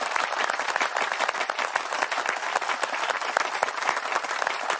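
Applause: many hands clapping steadily.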